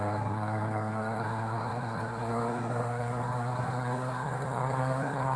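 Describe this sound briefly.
Diesel engine of ex-Strukton shunting locomotive 302282 starting up with an old, classic start-up sound.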